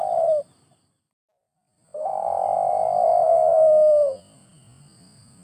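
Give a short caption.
Doves cooing.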